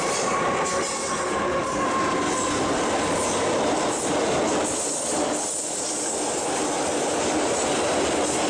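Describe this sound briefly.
Electric-hauled freight train rolling steadily past on curved station track, a long rake of flat wagons loaded with military vehicles, with continuous wheel-on-rail noise.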